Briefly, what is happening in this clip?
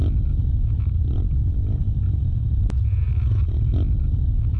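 Dirt bike and four-wheeler engines running together, a loud steady low rumble.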